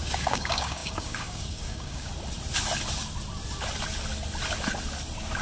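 Rustling of leafy branches and grass as people push and crouch through the brush, with scattered crackles and a low steady rumble underneath.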